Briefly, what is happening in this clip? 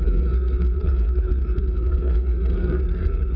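Wind rushing over the microphone of a camera on a road bike's handlebars at race speed: a loud, steady low rumble, with a few sharp clicks or knocks here and there.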